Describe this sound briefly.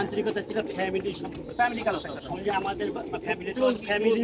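Domestic pigeons cooing steadily in the lofts, under men talking in Bengali; the talk is the loudest thing throughout.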